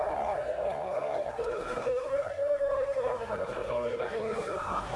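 A siren wailing: its pitch rises, holds, rises again about one and a half seconds in, then falls slowly and fades about four and a half seconds in.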